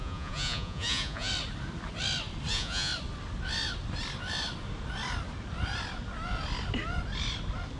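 Jackdaws calling: a flock's short, arched calls repeating about two a second and overlapping.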